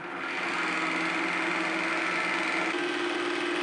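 Vertical knee mill's spindle motor starting and spinning up, then running steadily with a hum and a higher whine; the hum shifts slightly about three seconds in.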